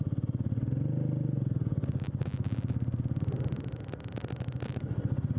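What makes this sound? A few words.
motorcycle engine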